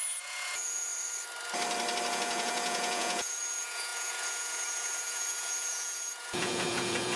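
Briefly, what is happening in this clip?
Bandsaw running and cutting through a wooden plane blank: a steady machine sound with a constant whine.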